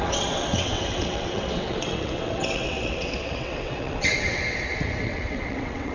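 Futsal game play in an echoing sports hall: players' shoes squeak sharply on the court floor several times, the loudest about three and a half seconds in, over the thuds of the ball.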